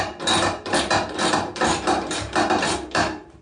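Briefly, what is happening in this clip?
Nuts and bolts being tightened with a hand wrench on the steel bed of a wood lathe.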